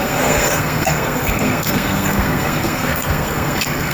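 A metal spoon clinking against a bowl of meatball soup several times, the sharpest clink about a second in.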